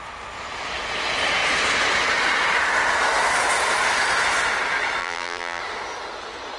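Electric passenger train passing close by: steady wheel and rolling rush that swells to a peak about two and a half to three and a half seconds in, then fades as the train moves away.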